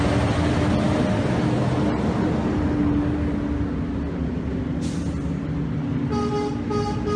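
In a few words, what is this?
truck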